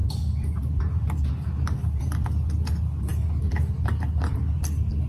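Baby macaque chewing and biting pieces of sweet potato: soft, irregular mouth clicks and smacks, over a steady low hum.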